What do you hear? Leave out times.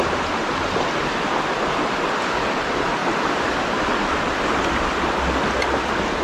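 River water rushing steadily.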